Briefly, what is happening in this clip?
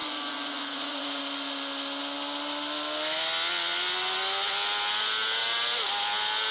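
Honda CBR600RR's inline-four engine running high in the rev range. Its pitch climbs under acceleration and drops sharply several times as gears change and the bike brakes for corners, with a steady rush of wind over the bike.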